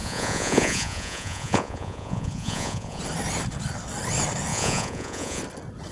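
Solid-axle R/C monster truck driving on loose dirt: its drivetrain whines up and down with the throttle while the tires scrabble and throw dirt. Two sharp clacks come in the first two seconds.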